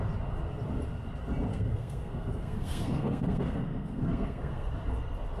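JR West Tokaido Line electric train running, heard from inside the passenger car: a steady low rumble with a few scattered clicks from the wheels on the rails.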